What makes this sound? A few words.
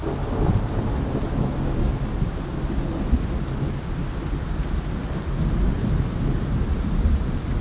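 thunderstorm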